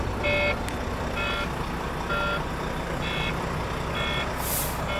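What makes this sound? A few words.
warning buzzer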